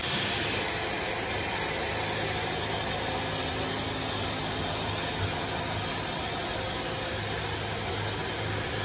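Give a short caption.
CNC router spindle running steadily while its bit cuts grooves into a wooden board, a constant hiss with a faint wavering whine.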